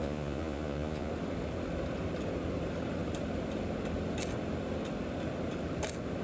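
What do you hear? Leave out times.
Stick-welding arc from a 7018 electrode crackling steadily as a straight stringer bead is run.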